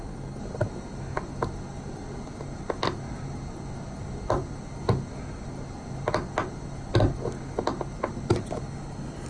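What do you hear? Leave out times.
Sharp, irregular clicks of steel tweezers working against a watch case as an old, hardened caseback gasket is picked out in little pieces.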